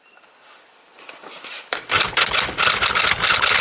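A handbag being handled and taken off a closet shelf: a quick, irregular run of clicks and rustles that starts about halfway through, after a near-silent opening.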